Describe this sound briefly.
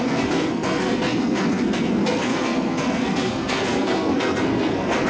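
Train running steadily on the rails, its wheels clicking rapidly and unevenly over the track under a constant rumble.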